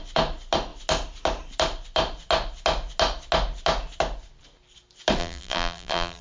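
Rapid hammer blows, about three a second, on a CV axle joint housing, driving it back on over the ball bearings. Each blow has a short ring. The strikes stop briefly about four seconds in, then start again.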